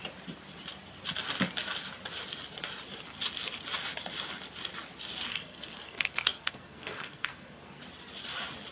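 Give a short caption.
Hands crushing and crumbling blocks of re-formed gym chalk and loose chalk powder.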